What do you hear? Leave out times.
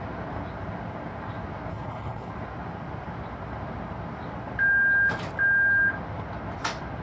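Cab of an electric locomotive running steadily with a freight train, a constant rumble of the running gear.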